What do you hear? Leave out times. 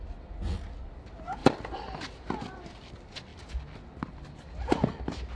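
Tennis rally on a clay court: a serve.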